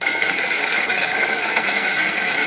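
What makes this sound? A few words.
mixer grinder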